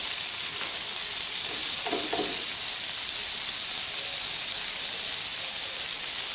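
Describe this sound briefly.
Cubes of tofu sizzling steadily as they fry in oil in a nonstick pan. A few short knocks come as the pieces are turned over by hand and with a wooden spatula.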